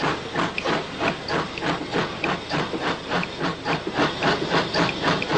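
Steam train pulling away: a steady, rhythmic chugging of about three to four beats a second over a constant hiss.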